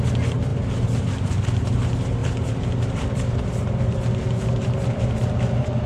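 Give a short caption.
A vehicle engine running steadily.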